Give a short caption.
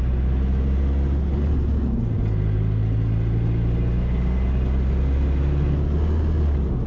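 Nissan S13's turbocharged SR20DET four-cylinder engine heard from inside the cabin while driving, revs climbing and falling repeatedly.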